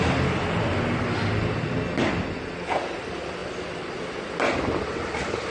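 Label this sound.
martial artist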